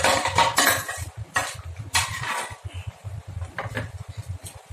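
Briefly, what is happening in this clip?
Clinking and scraping of a steel mixer-grinder jar and a spoon against a metal cooking pot as ground masala paste is emptied into the chicken.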